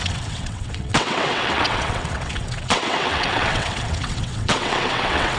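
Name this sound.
gunshot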